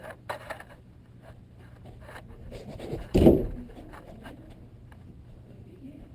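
Handling noise on a GoPro camera on carpet: scattered rubs and scrapes against the housing, and one loud thump about three and a half seconds in as the camera is bumped.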